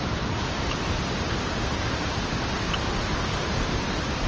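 Steady rush of a stream and waterfall: an even hiss of falling water that does not rise or fall.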